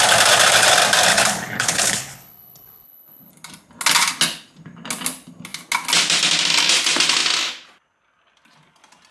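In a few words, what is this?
marbles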